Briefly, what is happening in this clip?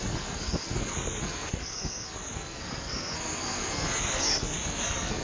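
Whitewater rapids rushing and breaking around a kayak, with paddle splashes and water and wind buffeting the camera's microphone in a steady noisy roar.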